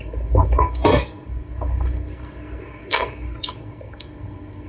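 Close-up eating sounds from soft ripe papaya and mango: wet mouth smacks, slurps and sucking as the flesh is spooned up and sucked off the peel. A few short clicks come about half a second in, with the loudest, sharp click just before a second in and another smack about three seconds in.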